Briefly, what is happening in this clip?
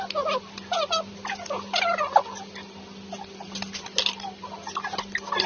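Eating a whole cooked crab by hand: repeated sharp clicks and cracks of the shell being broken and picked apart, mixed with short squeaky sucking and smacking mouth sounds.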